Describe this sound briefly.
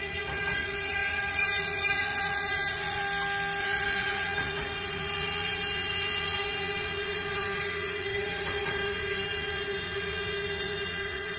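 CNC spindle running steadily with a constant humming tone, its small end mill grinding away a BGA chip on a laptop motherboard, with a rough cutting noise over the tone.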